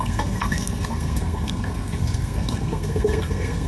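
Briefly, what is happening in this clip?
Aquarium aeration and filter: bubbles popping and water dripping and trickling in irregular small ticks over a steady low hum.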